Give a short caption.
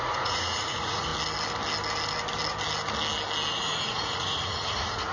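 Angle grinder with its disc pressed against metal grille bars: a steady, loud grinding hiss over the motor's whine, which wavers in pitch as the disc bears on the metal.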